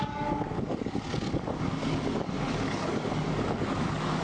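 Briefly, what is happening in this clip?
A KAI CC206 diesel-electric locomotive sounds its multi-note horn in two long blasts.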